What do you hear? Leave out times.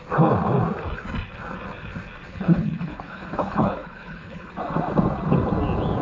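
A man breathing hard and grunting with effort while clambering over rocks, in uneven bursts with scuffing in between.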